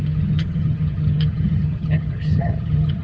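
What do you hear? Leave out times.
Steady low wind rumble on the microphone of a road bike in motion.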